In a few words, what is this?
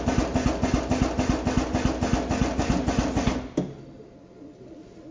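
drum tipper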